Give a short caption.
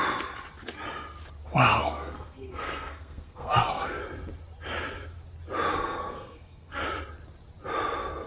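A man breathing hard from exertion while walking.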